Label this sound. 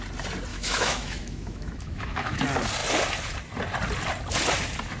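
water splash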